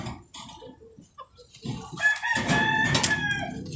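A rooster crowing once, a drawn-out call that starts about two seconds in, lasts over a second and drops in pitch at the end.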